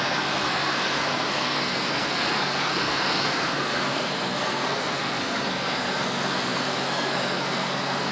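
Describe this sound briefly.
Tecnam P92 ultralight aircraft in cruise flight, heard from inside the cabin: the engine and propeller drone steadily under a loud rush of airflow.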